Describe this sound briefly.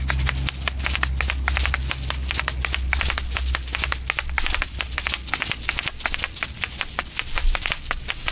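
Asalato (kashaka) played fast: paired seed-filled shells on cords, clacking together and rattling in a quick, steady rhythm.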